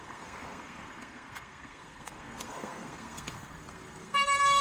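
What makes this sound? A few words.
car horn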